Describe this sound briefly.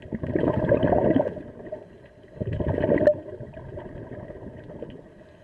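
A scuba diver breathing through a regulator underwater.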